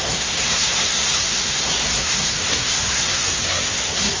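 Chopped onions with green chilli, ginger and curry leaves frying in oil in a kadai: a steady, even hiss as they are sautéed until browned.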